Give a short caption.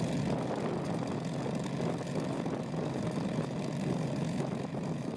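A tractor engine running steadily under load, working a DIFCO tractor-mounted sod peat cutter.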